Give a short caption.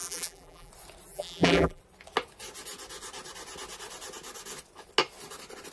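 Abrasive pad rubbing back and forth on a hammer's wooden handle, in spells with short pauses.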